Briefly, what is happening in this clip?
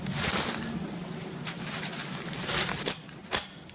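A small hatchet chopping into a wooden stake held against a stump.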